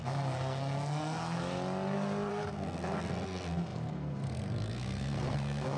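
Several demolition derby cars' engines revving, their pitches rising and falling and overlapping one another.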